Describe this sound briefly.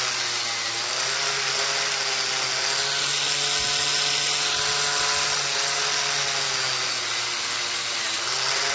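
Angle grinder with a wire wheel brushing red-hot forged steel, running continuously: a steady scratchy hiss of the wire bristles on the metal over the motor whine, which wavers up and down in pitch as it works.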